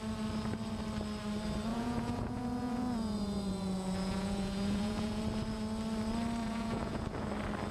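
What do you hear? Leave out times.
DJI Phantom quadcopter's motors and propellers buzzing close to the microphone, a steady hum whose pitch wavers up and down as the drone adjusts its flight.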